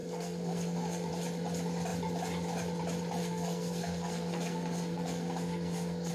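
A wire whisk stirring thick chocolate cake batter in a stainless steel bowl, with light regular strokes scraping and clicking against the bowl. A steady low hum runs underneath.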